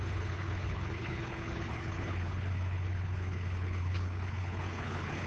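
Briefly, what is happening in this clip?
Ship's engine room with diesel machinery running.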